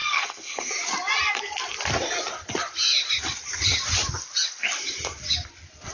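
Indistinct background voices with no clear words, over scattered clicks and repeated low thumps.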